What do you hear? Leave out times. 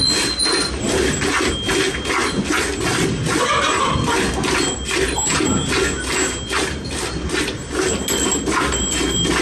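Milk squirting into a steel pail as a Holstein Friesian cow is milked by hand.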